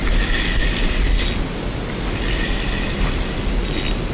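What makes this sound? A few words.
fishing reel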